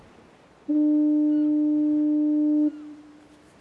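A foghorn sounding its fog signal, the blast it gives once a minute in fog: one steady, low blast of about two seconds. It starts about a second in, cuts off sharply and leaves a faint tone dying away for under a second.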